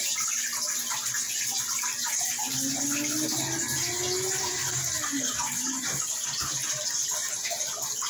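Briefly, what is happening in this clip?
Turtle tank filter returning water, splashing and trickling steadily into the tank.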